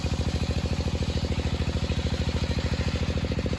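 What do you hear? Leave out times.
A home-built table circular saw ripping a dry teak beam lengthwise: a steady cutting hiss over the low, even drone of the saw's drive.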